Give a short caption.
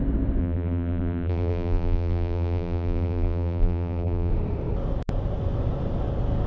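Heavy wind rush over the microphone of a two-wheeler moving at highway speed, with a steady engine drone beneath.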